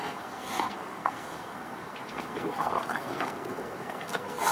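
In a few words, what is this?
dogs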